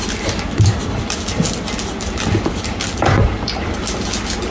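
Light knocks and taps from a seasoning shaker being shaken and tapped over eggplant slices: one knock about a second in, a quick cluster just past three seconds, and another near the end, with faint ticking between.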